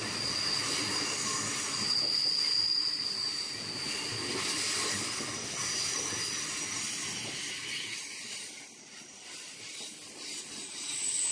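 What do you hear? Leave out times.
Indian Pacific passenger cars rolling past on a curve: a steady rumble of wheels on rail, with high-pitched wheel squeal coming and going.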